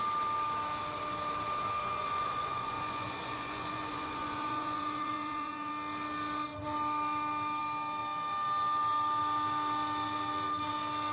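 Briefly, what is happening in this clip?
Omni 1325 CNC mill's spindle and end mill cutting acrylic: a steady high whine over a hiss. It is the quieter sound of the bit making contact only with the acrylic, not with the spoil board beneath.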